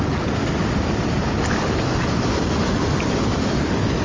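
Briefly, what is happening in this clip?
Steady rush of fast-flowing river water, with wind buffeting the microphone.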